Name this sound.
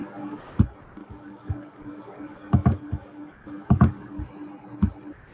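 clicks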